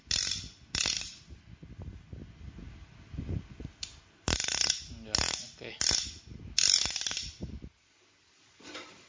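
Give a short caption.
MCC 22×24 mm ratchet wrench worked back and forth by hand, its pawl clicking in short runs.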